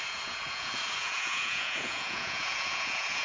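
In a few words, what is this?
jet engine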